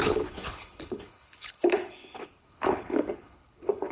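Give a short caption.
Hard plastic pieces of a cat food puzzle maze knocking and clicking as they are handled and pushed into the holes of its pegboard base.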